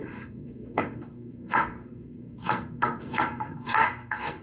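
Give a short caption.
Chef's knife slicing carrots into rounds on a plastic cutting board, each cut ending in a sharp knock on the board.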